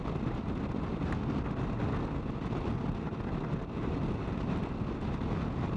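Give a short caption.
Wind rushing over a helmet-mounted camera, mixed with the steady running of a Honda Africa Twin CRF1000L's parallel-twin engine at cruising speed.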